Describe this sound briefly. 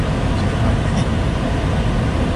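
Steady flight-deck noise of a Boeing 737-800 on final approach: a constant rush of airflow with the drone of its CFM56 engines, heard inside the cockpit.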